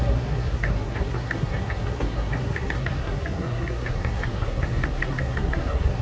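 iPhone on-screen keyboard clicks as a message is typed: a run of quick, light ticks, about four or five a second, starting about half a second in, a few of them a little lower in pitch. A low, steady hum underneath.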